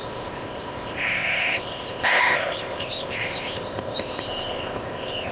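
A crow cawing twice, the second caw louder and falling in pitch, about a second apart; faint chirps of small birds follow.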